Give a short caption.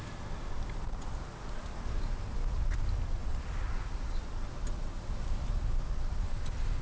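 Wind buffeting the microphone outdoors: a loud, gusty low rumble that swells and fades, with a few faint clicks.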